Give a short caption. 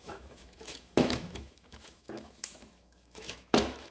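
Partly filled plastic water bottle flipped and landing on a wooden table.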